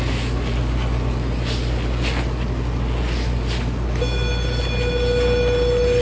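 E-collar sound-box beep: one steady high tone that starts about four seconds in and holds for a little over two seconds while the stimulation button is kept pressed. It signals that a low-level (level 4) stim is being delivered to the dog's collar. A steady low hum runs underneath.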